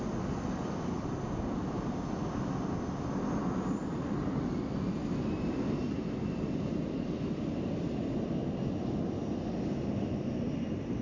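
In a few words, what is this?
jet engine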